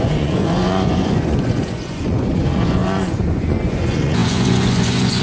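A model airplane engine in flight, its pitch rising and falling as the plane manoeuvres and throttles. About four seconds in it cuts to a steady, even note of a DA-150 twin-cylinder two-stroke gasoline engine running on a large model plane on the ground.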